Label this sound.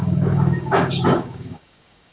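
microphone hum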